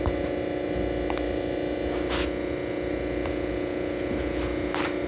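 A steady electrical hum made of several low tones, with a few short clicks along the way. The hum cuts off suddenly at the end.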